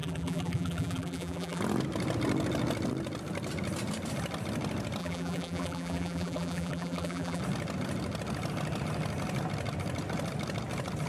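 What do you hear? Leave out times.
Many motorcycle engines running together in a steady low din as a procession of bikes rides slowly past.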